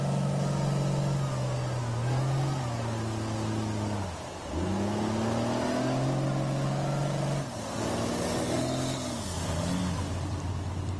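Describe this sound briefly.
Mega truck's engine revving hard under load as it churns through a mud hole, its pitch repeatedly rising and falling, with two brief drops where the throttle lets off.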